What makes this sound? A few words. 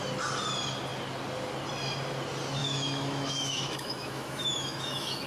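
bird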